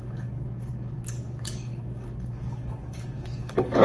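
Close-miked eating: chewing and biting into a barbecue rib, with soft wet mouth clicks over a steady low hum. Near the end a brief, much louder noise comes as the hot-sauce bottle is lifted off the table.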